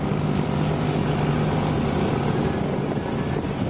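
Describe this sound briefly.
Motorbike engine running steadily as it is ridden along the road, with wind noise on the microphone.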